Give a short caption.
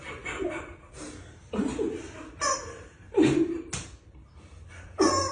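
Rubber squeaky chicken toys squawking in a series of short pitched bursts.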